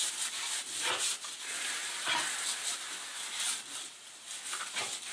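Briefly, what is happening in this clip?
Garden hose spray nozzle hissing steadily as its jet of water hits a hanging mat and plastic pallet, with a dog yelping briefly a few times as it snaps at the spray.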